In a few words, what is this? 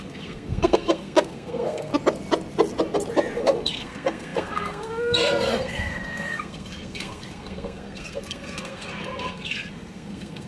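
rooster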